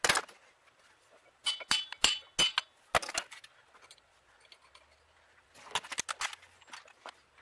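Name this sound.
metal parts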